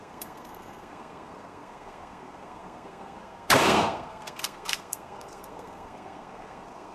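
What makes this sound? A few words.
rifle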